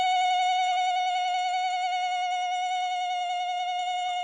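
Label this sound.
conch shell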